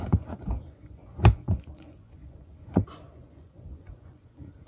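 A spoon stirring slime in a plastic mixing bowl, knocking and scraping against the bowl in a few sharp clicks and knocks, the loudest about a second in and another about two and a half seconds in.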